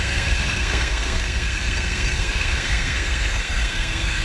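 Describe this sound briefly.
Phantom X1 ultralight's two-stroke engine and propeller running steadily in flight, with heavy wind rumble on the microphone.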